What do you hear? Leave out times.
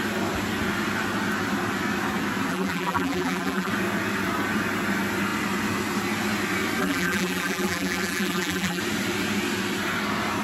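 Upright vacuum cleaner running steadily, its hose and tool working carpeted stairs.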